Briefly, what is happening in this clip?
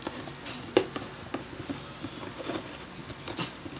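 Cardboard box being handled and opened by hand: irregular scratching and rustling of cardboard and packing, with scattered sharp knocks.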